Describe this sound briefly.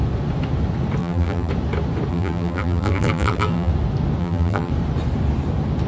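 Scattered light clicks and taps of a screwdriver, screws and the plastic housing of a 7R beam sharpy moving-head light being unscrewed and opened.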